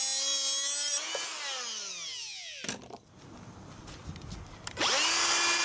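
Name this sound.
die grinder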